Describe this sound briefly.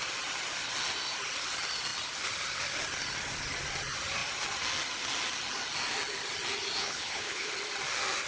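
Angle grinder fitted with a sanding attachment, running steadily and sanding against wood with a continuous hiss.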